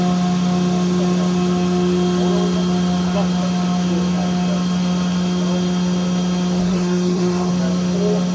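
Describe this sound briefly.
Steady machinery hum from the 70-metre deep-space tracking antenna as the dish slowly turns: one strong low tone with fainter overtones over a low rumble, unchanging throughout.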